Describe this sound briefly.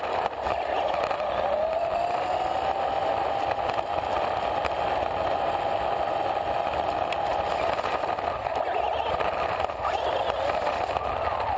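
A radio-controlled car's motor whining as heard from a camera riding on the car.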